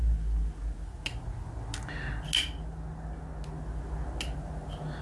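Light clicks of a Shirogorov 111 folding knife being handled, with one sharp metallic click about two and a half seconds in.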